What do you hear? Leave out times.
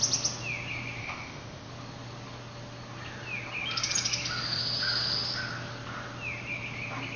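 Songbirds singing.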